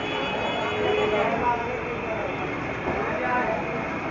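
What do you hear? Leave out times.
Busy street ambience: people talking in the background over steady traffic noise.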